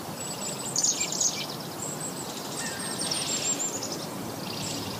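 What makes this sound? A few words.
chickadee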